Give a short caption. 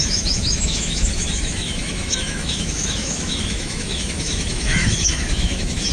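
Outdoor ambience: a steady low rumble of background noise with small birds chirping.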